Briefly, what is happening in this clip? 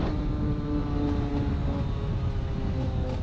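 Small 50cc two-stroke moped engines running hard together.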